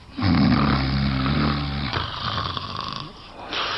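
A man snoring in a drunken sleep: one long, low snore about half a second in, trailing off into a breath out, with the next snore starting near the end.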